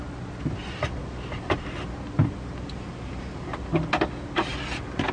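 A table top being pulled out of its storage cradle under a seat, giving a few scattered knocks and clatters, over a steady low hum.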